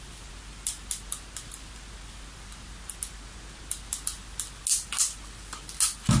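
Scattered light clicks and taps of plastic and wood as a paint bottle and stir stick are handled at a plastic pouring cup. The clicks grow more frequent in the second half, with one duller knock near the end.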